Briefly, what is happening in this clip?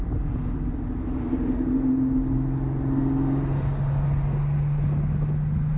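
1978 Datsun 280Z's straight-six engine and exhaust under way, its pitch climbing steadily through the gears and stepping down at each shift.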